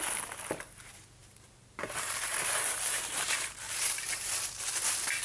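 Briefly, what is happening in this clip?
Crumpled paper packing and a cardboard box being handled during unpacking.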